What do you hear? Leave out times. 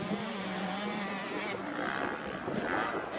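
Several motocross bike engines running at once, their pitch rising and falling as they are revved and shifted, over one steadier low engine note.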